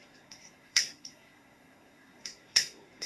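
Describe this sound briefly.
Thin Japanese kite paper crackling in a few sharp clicks as fingers fold and press it along the kite's bamboo frame.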